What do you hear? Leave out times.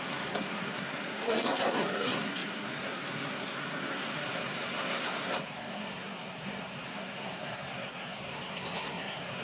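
Kubota L5018 tractor's diesel engine running steadily.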